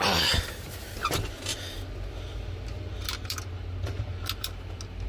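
Freightliner semi-truck's diesel engine idling steadily, heard from inside the cab. A loud rustle comes right at the start, and a few sharp clicks fall around the middle.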